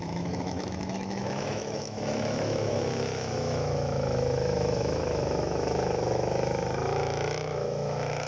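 Off-road tube-frame 4x4 buggy's engine revving as it drives through a muddy water pit, loudest about halfway through as it passes close, then fading as it pulls away.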